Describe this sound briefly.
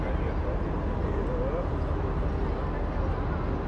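Steady outdoor background hum and noise with faint distant chatter, broken by a few light clicks.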